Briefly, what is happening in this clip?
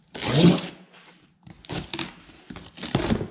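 Cardboard shipping box being torn open: packing tape slit and the flaps pulled apart in several short tearing and crinkling sounds.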